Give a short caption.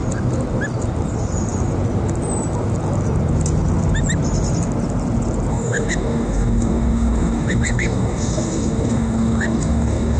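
Goose goslings peeping with short, high calls now and then as they graze.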